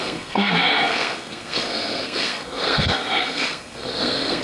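Breathing close to a phone's microphone, several breaths one after another, with a few soft low thumps of handling or footsteps.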